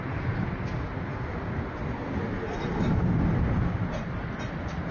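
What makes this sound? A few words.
traffic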